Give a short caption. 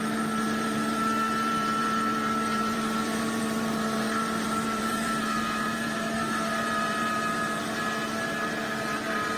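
CNC router milling curved grooves into an insulating board: a steady machine hum and whine from the spindle and cutter, holding an even level throughout.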